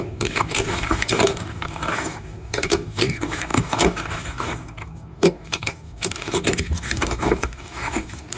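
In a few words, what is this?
pistol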